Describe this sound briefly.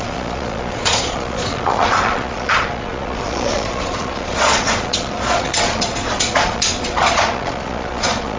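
Scattered clicks and short rustles of hands working plastic zip ties and a bike repair kit, in uneven clusters, over a steady low hum.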